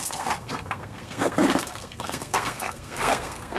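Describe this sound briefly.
Footsteps and scuffing of a person walking and crouching under a semi-trailer, a run of irregular clicks and rustles.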